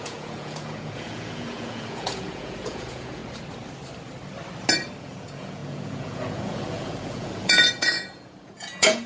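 Metal pipe clinking against a steel sheet: one ringing clink about four seconds in, then a quick cluster of clinks and one more near the end, over a steady low traffic hum.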